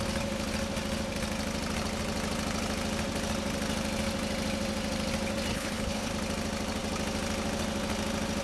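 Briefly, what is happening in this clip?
Oliver 770 industrial tractor's six-cylinder diesel engine running steadily just after starting, with air being purged from its freshly reconnected fuel line; it runs evenly without stumbling, showing there was little air in the line.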